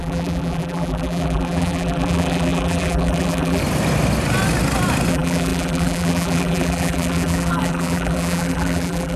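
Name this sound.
go-kart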